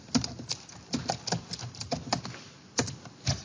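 Computer keyboard typing: a quick run of short keystrokes, then two louder key presses near the end.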